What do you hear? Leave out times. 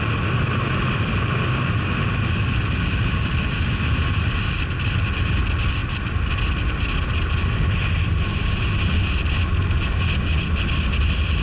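Motorcycle on the move at speed, most likely the Suzuki Bandit 1250S's inline-four: a steady rush of wind on the microphone over the engine's low drone.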